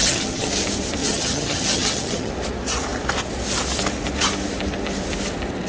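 Light crinkling and rustling of a thin plastic bag being handled, over a steady low rumble with a faint hum.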